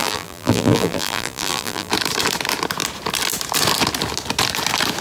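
A small printed blind-bag packet crinkling and being torn open, a run of irregular rustles and rips.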